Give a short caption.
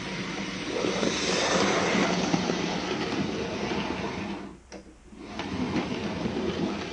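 OO gauge model Class 37 diesel locomotive with a ring-field motor running on the track.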